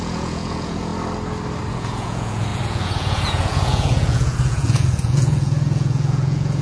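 A motorcycle tricycle with a sidecar drives past close by, its engine running steadily and growing louder as it passes, loudest about four seconds in.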